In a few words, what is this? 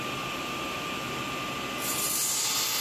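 table saw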